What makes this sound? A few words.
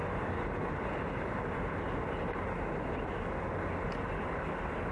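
ship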